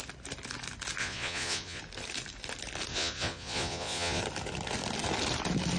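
Thin translucent paper envelope crinkling and rustling in the hands as it is opened and a sticker sheet is slid out, a run of small crackles that thickens into a steadier rustle about three and a half seconds in.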